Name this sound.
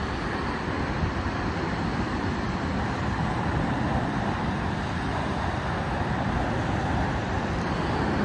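jet aircraft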